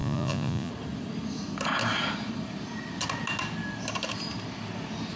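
Small plastic clicks and a brief rub from the back of a Seiko QHK025S alarm clock as its setting dial is turned to set the alarm. A quick run of sharp clicks a little after three seconds in, then a few more just after four seconds.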